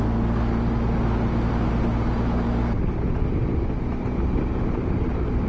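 Benelli TRK 502X motorcycle's parallel-twin engine running steadily at cruising speed, heard with heavy wind and road noise at a bike-mounted camera. About three seconds in, the engine note and wind noise change abruptly.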